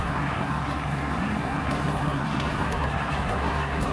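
Steady low hum of a car cabin, the car's engine or fan running, with a few faint clicks.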